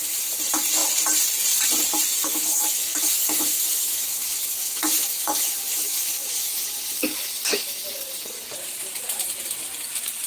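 Onions and ginger-garlic paste sizzling in oil in a steel pan while a ladle stirs them, its edge scraping and clicking against the pan. This is the stage of sautéing the paste until its raw smell cooks off. The sizzle eases off a little near the end.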